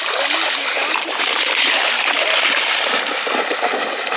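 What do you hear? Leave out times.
Two English springer spaniels running through shallow floodwater, splashing and sloshing.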